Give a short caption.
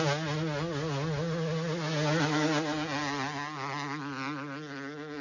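Two-stroke motocross bikes riding a dirt track, the engines revving up and down with the pitch rising and falling. It comes as a string of short clips that cut off abruptly, with brief dips between them.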